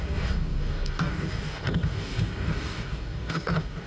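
Steady low rumble of a car heard from inside its cabin, with a few short sharp clicks.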